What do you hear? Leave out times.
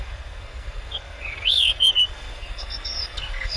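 Blue rock thrush singing short fluty whistled phrases.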